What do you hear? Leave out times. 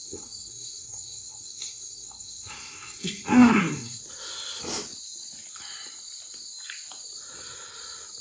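Crickets chirping steadily, with small clicks of chewing and eating by hand.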